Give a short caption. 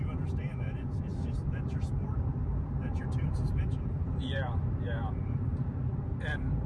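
In-cabin sound of a C7 Corvette Z06, with its supercharged V8, cruising at highway speed on run-flat tyres: a steady low drone of engine and tyre noise.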